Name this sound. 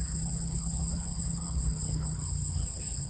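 crickets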